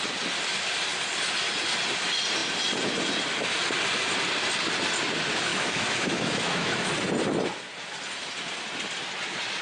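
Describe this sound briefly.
Loaded coal hopper cars of a freight train rolling past: a continuous wheel-on-rail rumble with scattered clicks and knocks as the wheels pass over the track.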